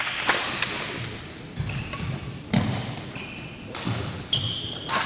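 Court shoes squeaking on a sports-hall floor several times, short high squeaks, mixed with about half a dozen sharp knocks and thumps.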